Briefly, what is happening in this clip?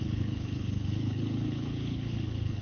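Bajaj Avenger 220 Street's single-cylinder engine running at low road speed, heard from the saddle.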